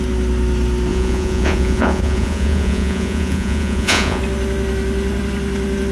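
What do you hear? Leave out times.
Forklift working beside a running truck: a steady low engine rumble, with an engine tone that rises and falls as the forklift lifts and moves.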